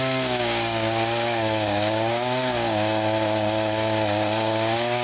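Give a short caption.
Stock Echo CS-4910 two-stroke chainsaw cutting through a cherry log at full throttle, its engine pitch dipping and recovering under load.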